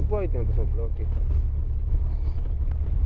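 Steady low rumble of a vehicle's engine and tyres, heard from inside the cabin while it drives along a snowy road.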